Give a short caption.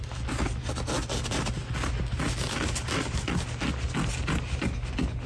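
Quilted mattress cover fabric and its cotton padding being ripped and pulled apart by hand.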